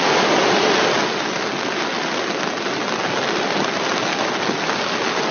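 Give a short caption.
Rough surf stirred up by an approaching typhoon, breaking and washing up a sandy beach: a steady rush of surf that swells louder with the bigger breakers.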